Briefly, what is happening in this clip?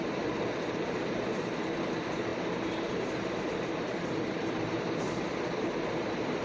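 Steady background drone: an even rushing noise with a faint low hum, unchanging throughout.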